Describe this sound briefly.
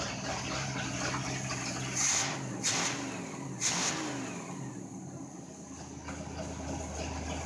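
Mercruiser 5.7 V8 marine inboard engine starting and running on a test stand.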